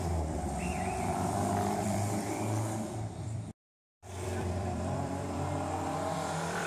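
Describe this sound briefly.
Engines of small classic Italian sports cars running and revving as they drive past: a Siata Daina GS and a Fiat Laureati 1100 Sport.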